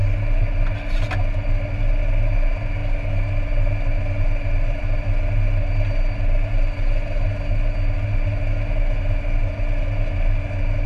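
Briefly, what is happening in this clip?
Air Tractor 402B's turboprop engine idling steadily, heard from inside the cockpit: a low propeller drone under a thin, steady high turbine whine.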